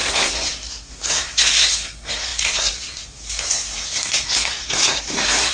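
Plastic packaging bag crinkling and rustling in irregular bursts as a clothing parcel is unwrapped by hand.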